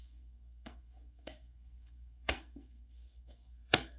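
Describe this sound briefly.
Sharp plastic-and-metal clicks and knocks from a tablet and its keyboard cover being handled and fitted together.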